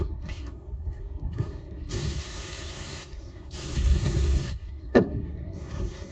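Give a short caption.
Aerosol spray-paint can hissing in several short bursts, with light clicks and knocks of handling between them. The can is running low on gloss red enamel.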